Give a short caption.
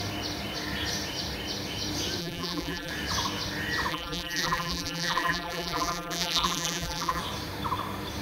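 Birds chirping in the background.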